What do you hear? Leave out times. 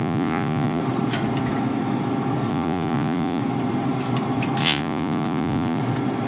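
Steady hum of the Traeger Pro 575 pellet grill's fan running, with a few light knocks as the metal roasting pan is handled and lifted off the grates.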